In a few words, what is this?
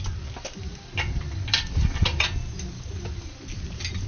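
hoist chain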